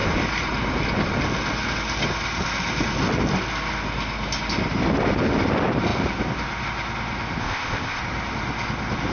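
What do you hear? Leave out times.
Caterpillar 14G motor grader's six-cylinder diesel engine running steadily as the grader works a gravel pad, with several short louder rushes of noise over it.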